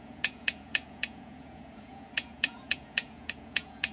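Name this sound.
toy drill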